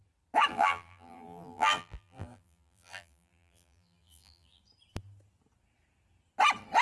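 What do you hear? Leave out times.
Pomeranian barking to guard its territory.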